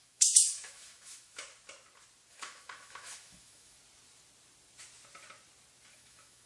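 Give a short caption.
A plastic hard hat and its clip-on headlamp being handled: an irregular run of clicks, taps and rustles from the shell, suspension and lamp.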